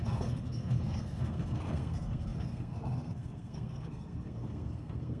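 Engine of distant heavy earthmoving machinery running with a low, steady rumble that slowly fades away, with scattered faint clicks on top.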